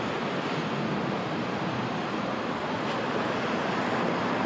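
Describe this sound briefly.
Steady city street traffic: a continuous wash of road noise from passing vehicles.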